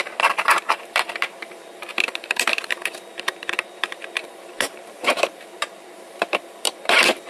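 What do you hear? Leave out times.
Irregular small plastic clicks and taps as white wiring-harness connectors are handled and pressed at a refrigerator control board in its plastic housing.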